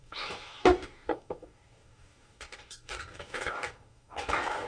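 Small hard objects being handled and knocked against each other and the shelf, clattering and clinking, with a sharp knock about half a second in.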